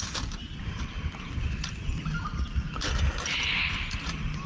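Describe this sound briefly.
Metal poles of a folding camp table frame being fitted together by hand: scattered light clicks, knocks and rattles.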